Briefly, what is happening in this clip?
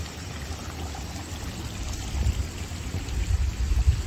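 Rainwater runoff trickling across the muddy ground and running in a ditch, swollen after a typhoon's overnight rain, as a steady watery hiss.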